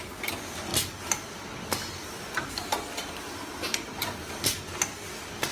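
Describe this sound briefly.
Paper baking-cup forming machine running, a continuous mechanical clatter with repeated sharp knocks from its forming mechanism over a steady hiss.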